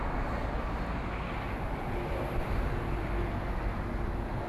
Below the freeway lanes, Traffic Sound
Sony PCM D50+ Soundman OKM II